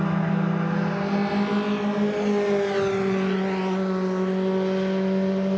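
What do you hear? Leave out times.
Race pickup trucks' engines at full throttle passing along the circuit, a loud, sustained engine note.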